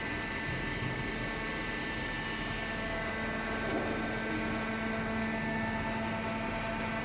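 Hydraulic cardboard baler running: the electric motor and hydraulic pump give a steady machine hum with a few constant tones.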